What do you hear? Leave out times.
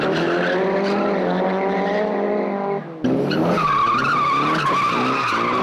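Drift cars sliding through a tight corner one after another: engines revving up and down in repeated surges while the tyres squeal. The sound jumps abruptly in level several times.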